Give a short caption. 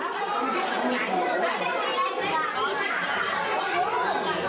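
Many people talking at once, children's and adults' voices overlapping in a hall.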